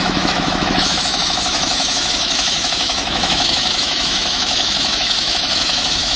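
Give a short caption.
Engine-driven homemade circular sawmill ripping a teak log lengthwise: the engine running steadily under load with the blade cutting through the wood.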